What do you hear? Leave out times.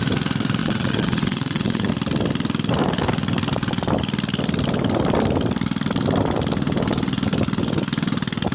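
Small motorcycle engine running steadily while riding along a road, with wind and road noise over it.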